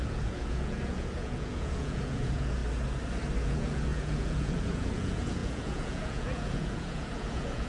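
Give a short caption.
Busy pedestrian street ambience: a steady low rumble with voices of passers-by talking.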